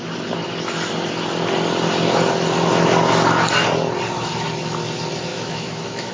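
Steady motor hum that grows louder about one and a half to three and a half seconds in and then eases off again.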